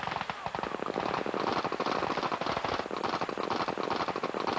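Rapid automatic gunfire from small arms: a dense, unbroken stream of shots, many a second.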